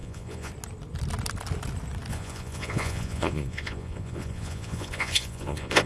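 A spanner working a tight 5/16 nut on an exhaust heat shield: irregular small metallic clicks and scrapes of the tool on the nut and shield, with a couple of sharper clinks near the end.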